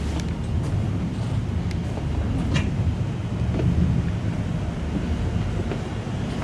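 Cabin noise of an electric commuter train running at speed: a steady low rumble with a few sharp clicks, the clearest about two and a half seconds in.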